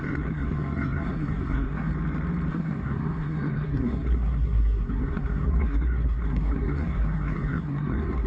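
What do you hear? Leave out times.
Polaris mountain snowmobile engine running loud under throttle while climbing in snow.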